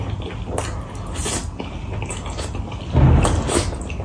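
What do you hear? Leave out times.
Close-miked eating by hand: wet chewing and lip-smacking, and fingers squelching through rice and curry on a steel plate.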